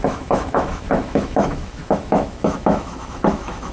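Chalk writing on a blackboard: a quick, irregular run of short taps and scrapes, about four a second, as letters are written.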